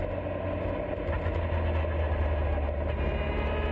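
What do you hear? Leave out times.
Motorcycle engine running at steady cruising speed with wind rush.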